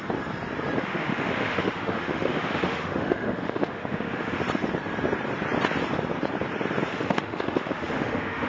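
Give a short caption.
Car driving on a paved road, heard from inside the cabin.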